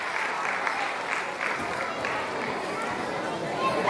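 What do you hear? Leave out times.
Audience applauding in a hall, a steady patter of clapping with children's voices and chatter over it.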